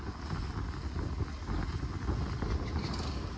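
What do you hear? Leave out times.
Vehicle driving along a road: a steady low engine and road rumble.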